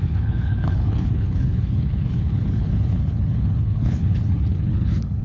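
Motorcycle engines running with a steady low rumble; the sound cuts out abruptly for a moment near the end.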